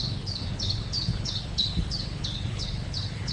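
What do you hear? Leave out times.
Songbirds singing in woodland.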